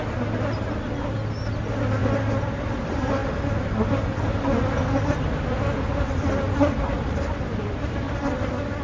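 Many flies buzzing steadily in a swarm over a rotting, maggot-filled raccoon carcass.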